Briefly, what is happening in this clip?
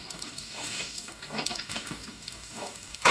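Metal cooking pots, lids and a kettle clattering and knocking together as they are handled and stacked, in three bunches.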